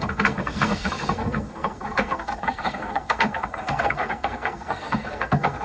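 Small plastic clicks and ticks, coming quickly and unevenly, as a white plastic actuator rod is screwed by hand into a concealed toilet cistern's flush mechanism.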